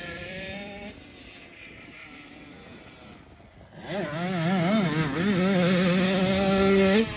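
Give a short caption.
Dirt bike engine revving as it rides the track.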